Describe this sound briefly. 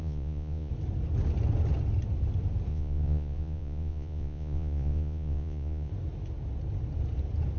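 Delivery van on the move: a steady, low engine and road rumble.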